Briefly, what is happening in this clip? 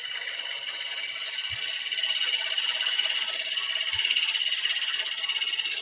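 A turning gouge cuts across the face of a maple burl platter spinning on a wood lathe.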